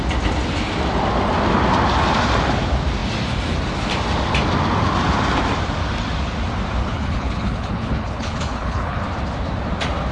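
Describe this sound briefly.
Freight train's tank cars and covered hoppers rolling past: a steady rumble of steel wheels on rail with scattered clicks over the rail joints.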